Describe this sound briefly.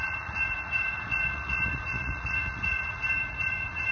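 BNSF diesel freight locomotives rumble steadily past.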